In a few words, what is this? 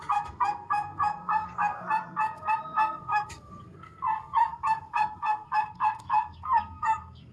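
turkey, chickens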